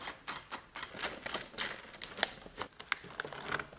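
Irregular small clicks and crackles as the two halves of a cut Chevy Volt lithium battery module are pulled apart by hand: the plastic cell frames snapping and creaking as they separate.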